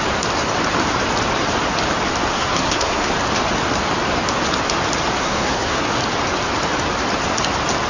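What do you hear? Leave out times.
Steady rain falling, an even hiss with scattered sharper drop hits close by.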